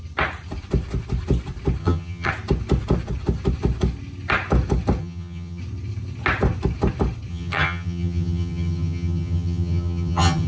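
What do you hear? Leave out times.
Chef's knife chopping mint leaves on a plastic cutting board.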